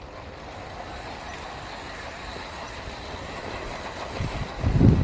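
1:10 scale motor-on-axle RC rock crawler's electric motors whining faintly as it climbs a dirt slope, with a cluster of low thuds about four and a half seconds in.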